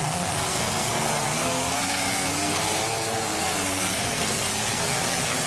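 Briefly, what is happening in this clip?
Several compact-car engines in a demolition derby running and revving, their pitch rising and falling as the cars accelerate and manoeuvre.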